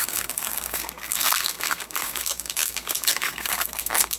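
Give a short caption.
Shiny foil wrapper of an Upper Deck hockey card pack crinkling as it is torn open and handled.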